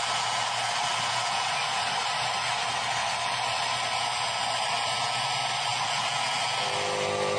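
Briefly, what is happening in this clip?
Angle grinder with an abrasive disc running against a chrome hydraulic cylinder rod, a steady hiss of grinding.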